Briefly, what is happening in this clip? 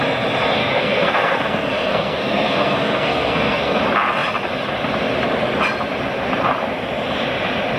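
EMD GP9 diesel locomotive's engine running steadily as the unit rolls past, with a few faint clicks scattered through.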